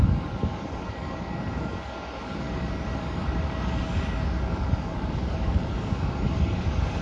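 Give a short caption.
Steady jet whine and rumble from a Boeing 777 airliner being pushed back by a tow tug.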